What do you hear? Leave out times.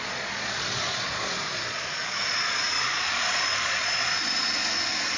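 Electric angle grinder with a sanding disc running steadily, with a high whine, as it sands the wooden side planks of a canoe hull.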